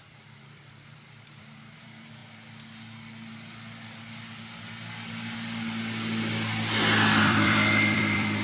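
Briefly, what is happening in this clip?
A motor vehicle passing by.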